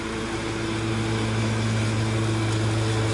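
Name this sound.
lawn mower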